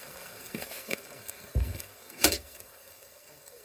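Cookware being handled over a pan of frying food: a few light knocks and clicks, a dull thud a little before the two-second mark, then a sharp knock about two and a half seconds in, the loudest of them. A soft frying sizzle underneath fades out near the end.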